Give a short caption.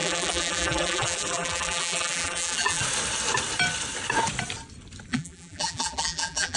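Dungeness crab pieces sizzling in a frying pan, with occasional clicks of a utensil against the pan.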